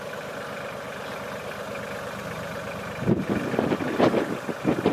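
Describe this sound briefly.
Kubota L3010 compact tractor's diesel engine running at a steady engine speed as the tractor moves about.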